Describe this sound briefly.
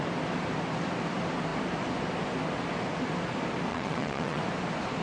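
Steady, even hiss-like noise with a faint low hum underneath and no other events.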